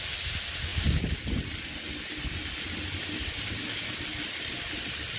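Beef burger patties sizzling on a Blackstone propane flat-top griddle: a steady frying hiss, with a low rumble about half a second in.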